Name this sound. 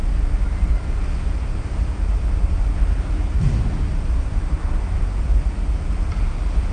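background rumble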